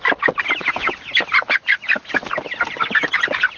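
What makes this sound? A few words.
chickens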